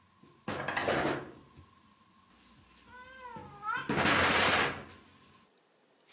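A cat at a frosted-glass sliding door, the door rattling and banging loudly twice, about half a second in and again near the middle. One short meow that rises and dips comes just before the second bang.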